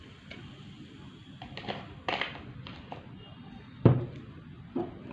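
Handling noise from movement at the table: a string of short knocks and rustles, the loudest a dull thump about four seconds in.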